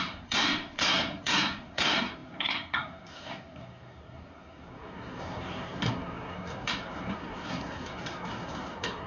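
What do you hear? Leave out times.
Hand hammer striking the red-hot rim of a steel disc on the anvil, raising the edge of a forged skillet.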